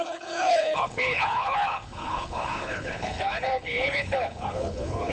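A crowd of protesters chanting slogans together in repeated phrases. There is a cut about half a second in to another group's chant, which has a low rumble underneath.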